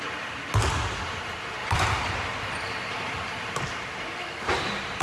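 Basketball striking hands and a hardwood gym floor: loud thuds about a half and one and a half seconds in, a couple of softer knocks, then another loud thud near the end. Each one rings briefly in the large hall.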